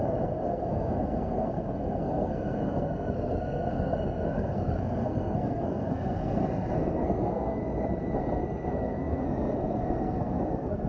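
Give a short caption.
Triumph Tiger 800's three-cylinder engine running under way over rough gravel, heard from the bike with steady wind noise on the microphone.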